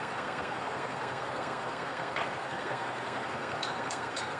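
A few light clinks of loose metal Vespa engine parts being handled: one about halfway, then three in quick succession near the end. A steady background hiss runs under them.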